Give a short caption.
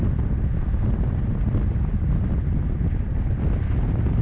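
Wind buffeting an action camera's microphone on a handbike descending fast on a mountain road: a loud, steady low rumble of rushing air.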